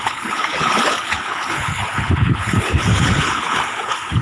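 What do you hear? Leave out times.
Wind buffeting the phone's microphone in irregular gusts, over the hiss of small sea waves washing in the shallows and water splashing around a wading child.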